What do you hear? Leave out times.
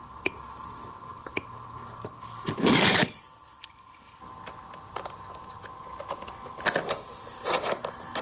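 Plastic clicks, rattles and scrapes of a Hot Wheels Race & Rinse car wash playset being worked with a die-cast car on its track and in its wash tower.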